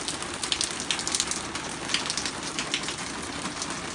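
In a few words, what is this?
rain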